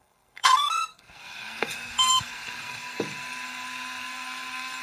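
Two brushless RC car ESCs powering up: the motors give a quick run of stepped start-up beeps, followed by a further short beep. The ESCs' small cooling fans spin up into a steady whir, with a couple of light clicks over it.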